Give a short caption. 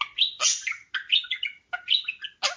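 Budgerigars chirping and chattering: a quick, unbroken stream of short, sharp, high chirps.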